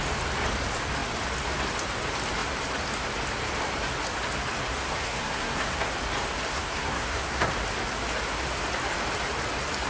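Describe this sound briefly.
Steady hiss like rain.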